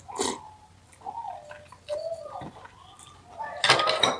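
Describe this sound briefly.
Spicy seafood instant noodles being slurped and chewed.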